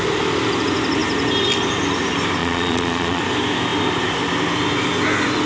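Steady hum of city traffic, an even, unbroken wash of noise with a few faint high chirps about one and a half seconds in.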